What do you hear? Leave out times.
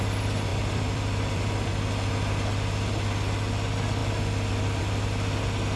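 Tractor engine running steadily under load while pulling a John Deere 327 small square baler, heard from inside the cab as a constant deep hum.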